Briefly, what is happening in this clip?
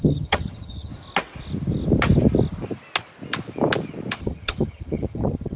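Wooden mallet striking the top of a wooden pole, driving it in for a rice-drying rack.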